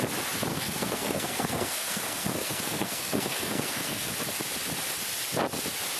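Wind buffeting the microphone over the rush and splash of water against a sailing trimaran's hulls in a choppy sea, with one brief louder knock about five and a half seconds in.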